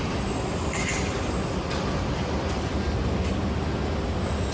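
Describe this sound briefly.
Steady low rumble of construction-site machinery and city traffic.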